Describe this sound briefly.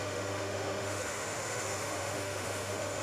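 Bridgeport milling machine running steadily at about 450 RPM, a 20 mm slot drill milling a slot through the side of a round pipe, with a constant motor hum under the cutting noise.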